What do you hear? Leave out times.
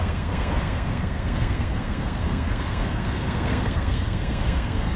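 Norfolk Southern intermodal freight cars, double-stack container wells and trailer flats, rolling past at about 50 mph: a loud, steady rumble of steel wheels on rail with clickety-clack from the rail joints.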